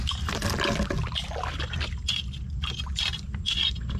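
Feet wading through soft, waterlogged mangrove mud: irregular wet squelches and small splashes.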